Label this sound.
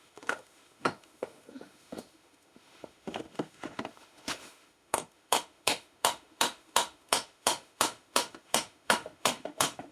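heat gun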